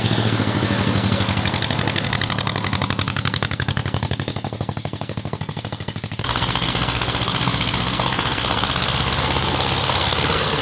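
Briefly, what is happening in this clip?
Tractor engines running hard in a hill-climb race, in several shots spliced together, the engine note changing sharply at each cut.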